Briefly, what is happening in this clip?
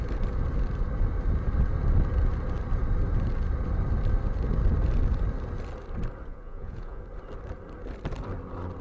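Wind buffeting and tyre rumble on asphalt picked up by a camera mounted on a moving road bicycle.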